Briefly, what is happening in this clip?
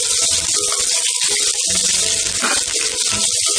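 Chopped garlic, ginger and green chilli sizzling in hot oil with cumin seeds in a kadai, a steady hiss that starts the moment they are dropped in.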